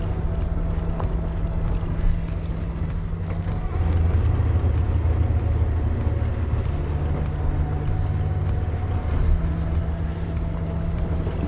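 Adventure motorcycle's engine running at a steady, slow riding pace on a loose gravel road, its pitch shifting to a new level a few times as the rider eases the throttle.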